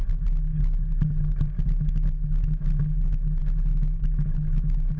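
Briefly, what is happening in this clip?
Steady low rumble of wind buffeting and road vibration on a camera mounted to a mountain bike's handlebars as it rolls over a rough lane.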